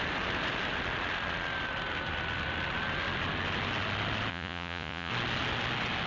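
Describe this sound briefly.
RC airplane's motor and propeller running steadily, picked up by the plane's onboard camera microphone under a loud, steady rush of wind noise.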